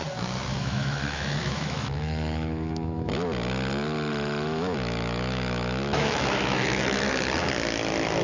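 Racing quads accelerating together off the start line. About two seconds in, one close single-cylinder four-stroke quad engine, a Honda TRX450R heard onboard, revs up and drops back three times as it pulls through the gears. Near the end several engines are heard together at a distance again.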